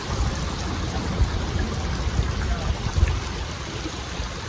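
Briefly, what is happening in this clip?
Steady rushing outdoor noise with an uneven low rumble and a few faint ticks.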